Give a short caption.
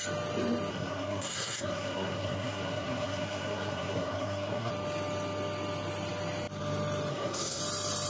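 Electric motor of a lapidary grinding and polishing machine running with a steady hum.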